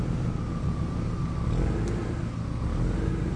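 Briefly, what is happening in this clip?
BMW E36's engine running steadily at low speed as the car backs slowly out, with a couple of light clicks.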